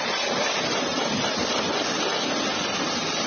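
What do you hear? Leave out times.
Pressure washer lance spraying a high-pressure water jet onto a car's body, wheel and the wet ground.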